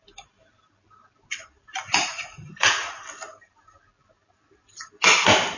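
Sharp plastic clicks from a small round plastic cable storage case being handled: two snaps a little over halfway through the first half as the hinged lid is shut, then two louder knocks close together near the end as the case is set down on the table.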